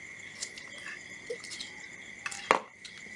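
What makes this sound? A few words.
plastic tool handling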